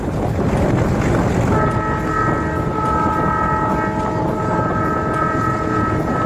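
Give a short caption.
Meter-gauge passenger train running, a steady rumble of the moving coach heard from its open doorway.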